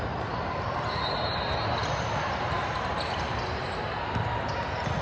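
Steady din of a crowded gym during a team game: a mix of spectator chatter and court noise, with a few faint sharp knocks.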